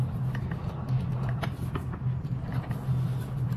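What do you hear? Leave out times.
Scattered light clicks and ticks from a screwdriver turning the threaded rod of a puller tool that presses the front fork shaft out of an electric scooter's rocker arm.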